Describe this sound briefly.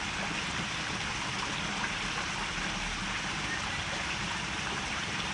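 Steady rush of water running into a koi pond.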